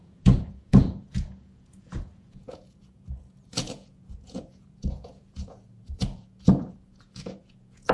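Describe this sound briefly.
Stone pestle knocking in a stone mortar (an Indonesian cobek and ulekan), pounding chillies, tomato, shallots and garlic for sambal.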